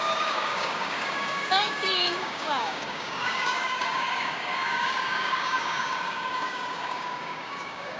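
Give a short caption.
Arena crowd shouting and cheering.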